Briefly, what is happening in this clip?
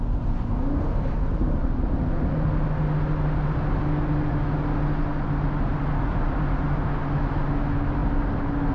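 Audi TT RS's turbocharged five-cylinder engine cruising at steady revs, heard from inside the cabin over tyre and road noise. The engine note holds nearly level.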